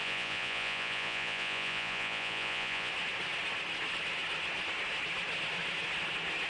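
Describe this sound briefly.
Reading & Northern 425, a Baldwin steam locomotive, passing at close range with its train: a steady, loud rushing noise.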